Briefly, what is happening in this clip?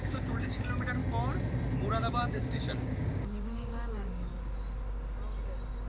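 A man speaking over the steady low hum of a train coach.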